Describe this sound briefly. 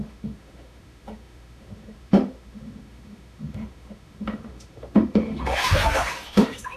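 Cat pawing and pushing at the flip lid of a plastic pet-food bin.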